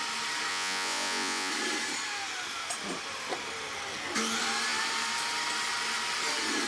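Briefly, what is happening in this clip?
Electric power tool working wood.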